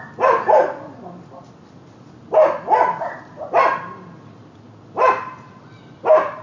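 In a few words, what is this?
dog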